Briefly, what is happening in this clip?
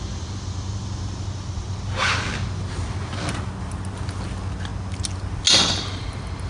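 Hands working the fuel rail and injectors of a race engine's intake manifold: four sharp, loud clicks or knocks, spread well apart, with smaller handling noises between them over a steady low hum.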